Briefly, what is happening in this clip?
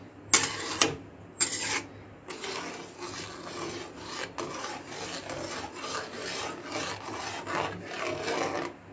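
Metal spatula scraping and stirring semolina in a kadai: repeated rasping strokes against the pan as the rava kesari is stirred continuously to stop lumps forming.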